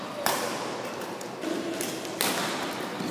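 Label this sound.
badminton racket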